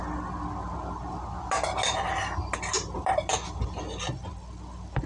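Kitchenware clinking and knocking: a handful of sharp clinks between about one and a half and four seconds in, and one more near the end, from a glass sauce jar being lifted off the tiled counter and utensils against the metal muffin tin.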